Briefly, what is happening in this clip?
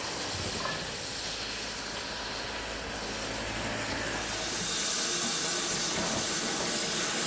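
Steam hissing steadily from BR Standard Class 7 Pacific No. 70000 'Britannia' standing in steam.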